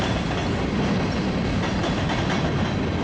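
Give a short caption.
Freight train cars rolling steadily past at close range, steel wheels running over the rail, loud and unbroken throughout.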